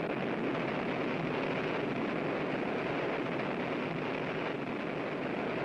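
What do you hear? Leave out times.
Steady, loud rushing roar of buildings collapsing in explosive demolitions, falling masonry and debris, with no separate blasts standing out.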